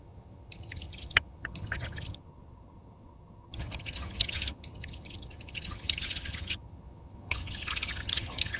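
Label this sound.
knife cutting lipstick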